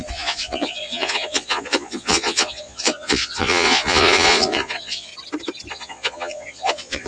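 Honda Aviator scooter's rear wheel spun by hand and turning freely: faint irregular clicks, with a brief brushing rush about three and a half seconds in as a gloved hand pushes the tyre.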